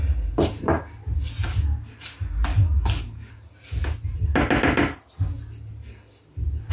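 Gloved hand stirring and rubbing dry semolina and flour in a plastic bowl, with dull bumps and a few sharp knocks of spoon and cup against the bowl and board. A short pitched squeak comes about four and a half seconds in.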